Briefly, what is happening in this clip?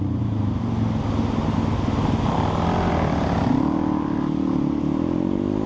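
Pit bike engine heard from on the bike while riding a gravel road, its pitch rising and falling again and again as the rider accelerates, shifts gears and backs off.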